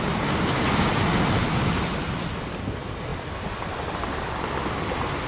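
Small waves washing in over sand at the water's edge: a rushing wash that swells during the first two seconds, then eases into a steady hiss.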